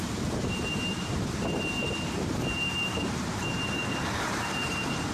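Warning beeps from a CAF H3 light rail vehicle standing at a station: a single high tone repeating about once a second, each beep lasting well over half a second, starting about half a second in. It is typical of a door-closing warning before departure. Underneath runs a steady low rumble.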